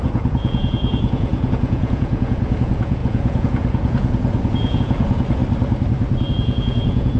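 Royal Enfield Bullet motorcycle's single-cylinder engine running at a steady road speed, with a fast, even beat of exhaust pulses. Three short high beeps come through about a half, four and a half and six and a half seconds in.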